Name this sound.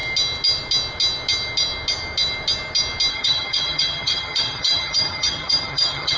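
crossing bell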